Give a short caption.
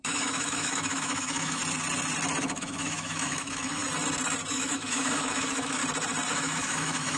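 Boston MC 1018 wood lathe running while a turning chisel cuts a spinning sweet chestnut spindle, a steady dense scraping-cutting noise over the motor's hum.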